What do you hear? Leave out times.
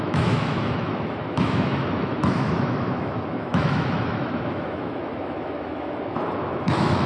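A basketball bouncing on a hardwood gym floor.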